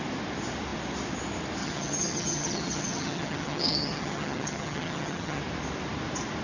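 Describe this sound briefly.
Tropical rainforest ambience: insects and birds calling over a steady low rush.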